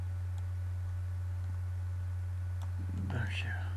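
A steady low electrical hum on the recording, with a few faint mouse clicks, and a brief breathy whisper of a voice about three seconds in.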